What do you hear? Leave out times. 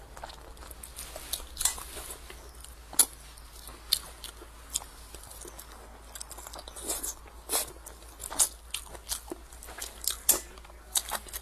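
A person eating close to the microphone, biting, chewing and crunching through braised squid and chicken feet in a dense run of short wet clicks, over a steady low hum.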